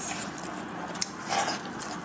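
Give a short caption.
Gloved hands tearing apart a cooked sheep's head close to the microphone: a continuous run of small clicks and crackles as meat and bone are pulled apart.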